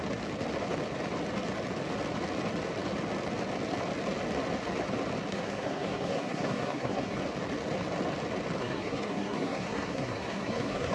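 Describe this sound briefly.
Steady rain falling: an even, unbroken hiss with no distinct drops or changes.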